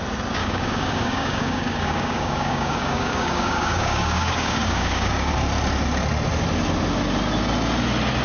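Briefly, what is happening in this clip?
Road vehicles' engines running at low speed.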